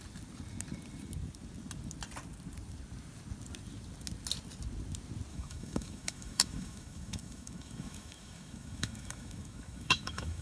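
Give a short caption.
Campfire burning with a steady low rumble and scattered sharp crackles and pops from the burning wood.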